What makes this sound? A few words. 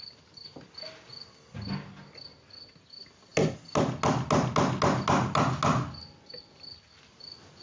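pounding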